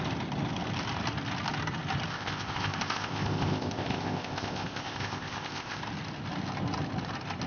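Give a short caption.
Steady rain during a thunderstorm, with scattered sharp drop ticks.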